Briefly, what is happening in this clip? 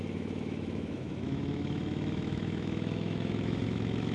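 Harley-Davidson Sportster XL1200N's air-cooled V-twin running while the bike is ridden.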